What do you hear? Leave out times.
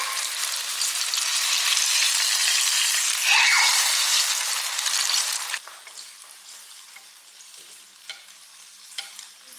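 Banana cake batter frying in hot oil in a frying pan, a loud steady sizzle, with chopsticks turning the pieces.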